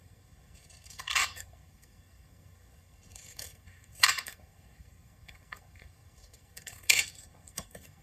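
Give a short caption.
Scissors cutting paper.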